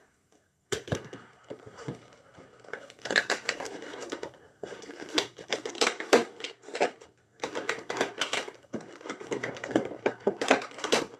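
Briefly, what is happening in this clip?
Stiff clear plastic blister packaging crinkling and crackling with irregular clicks and snaps as it is pried and pulled open by hand.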